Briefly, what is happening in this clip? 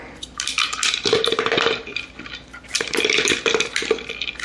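Bichon Frise puppies crunching and chewing dry treats, in several bursts of crunching and clicking with quiet gaps between.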